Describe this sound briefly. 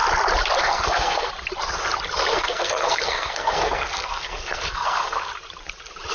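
River water splashing and gurgling in uneven swells, about six of them, as a big flathead catfish is held in the water over the side of an aluminium boat.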